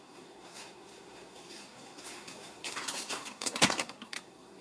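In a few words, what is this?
handling noise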